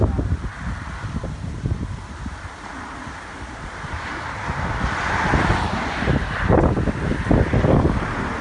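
Wind buffeting the microphone in gusts, with a vehicle passing on the road: a swell of road noise that builds through the middle and then fades.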